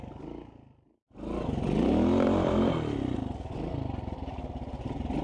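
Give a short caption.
Honda RTL trials bike's four-stroke single-cylinder engine being blipped again and again, the revs rising and falling as it is ridden.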